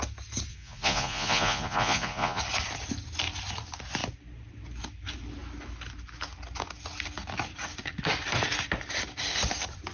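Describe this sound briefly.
Paper banknotes and envelopes being handled: bills pulled out, rustled and flicked through as they are counted. The rustling comes in irregular bursts with a few sharper snaps.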